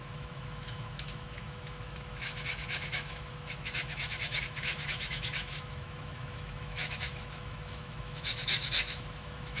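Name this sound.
grater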